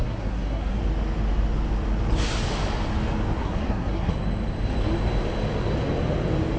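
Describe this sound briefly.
Downtown street traffic: a steady wash of road noise.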